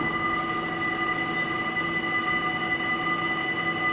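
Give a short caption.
Dutch level-crossing warning bells ringing with a steady pulsing tone.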